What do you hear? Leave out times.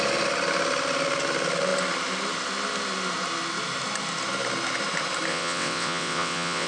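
Benchtop mini milling machine running.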